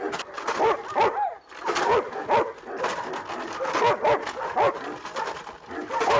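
German Shepherd dog barking repeatedly: more than a dozen barks in quick groups.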